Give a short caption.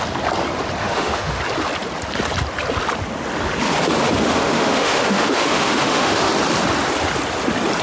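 Small Gulf of Mexico waves lapping and washing at the shoreline, with a light breeze on the microphone.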